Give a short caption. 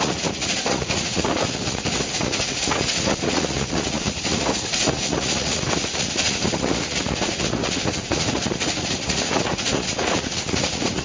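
Steam-hauled passenger train running at speed, heard from the leading carriage window just behind the locomotive: a loud, dense, steady rumble and clatter of wheels and motion.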